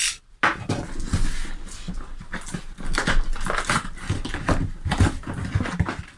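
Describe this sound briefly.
A cardboard box being opened and rummaged by hand: irregular rustling, scraping and flapping of cardboard flaps and paper as the instruction leaflet and packing are pulled out.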